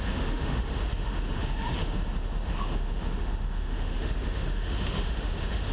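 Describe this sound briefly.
Steady loud roar of wind and aircraft engine coming through the open door of a jump plane's cabin, heard from inside the cabin, with faint shouted voices under it.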